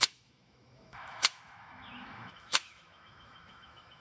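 Three sharp clicks of a golf iron striking golf balls on short chip shots, a little over a second apart.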